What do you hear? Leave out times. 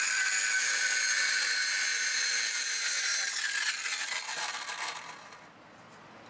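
Cordless circular saw cutting a notch into a two-by-four.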